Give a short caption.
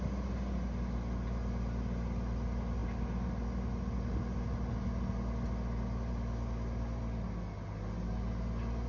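Heavy diesel earthmoving machinery running steadily under work, its engine sound dipping briefly a few times as the load or revs change.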